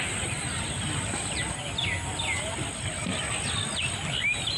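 Small birds calling: many short, quick chirps that slide downward in pitch, over a low rumble, with one sharp click a little past the middle.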